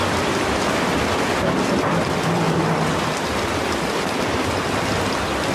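Steady rain falling on banana leaves and wet ground: an even hiss of drops.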